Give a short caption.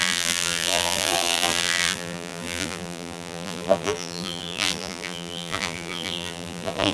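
Wooden hand float rubbing over fresh cement render, a steady rasping scrape.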